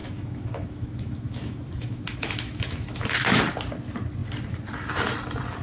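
Small clear plastic bag of red diamond-shaped table-scatter pieces being opened and handled: soft crinkling and light clicks, with one louder rustle a little past halfway.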